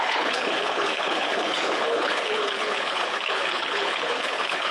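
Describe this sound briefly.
Steady rain falling on trees and a garden: an even hiss dotted with many sharp drop clicks.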